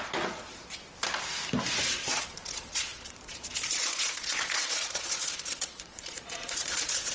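Paper sticker sheets being handled and shuffled by hand, with irregular rustling and crinkling.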